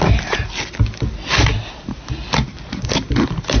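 Large foam-bead slime being stretched and poked by hand, giving irregular sticky pops, clicks and crackles.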